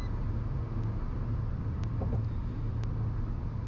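Steady low rumble of road and engine noise heard inside the cabin of a Maruti Suzuki Vitara Brezza driving along a highway.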